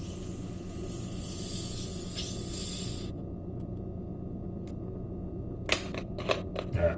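Carbonated soda hissing out of a plastic bottle as its screw cap is twisted loose: a steady hiss lasting about three seconds. A few sharp clicks follow near the end.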